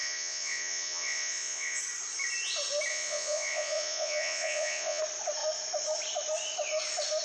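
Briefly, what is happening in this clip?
Nature ambience: birds chirping and calling over a steady high-pitched insect drone.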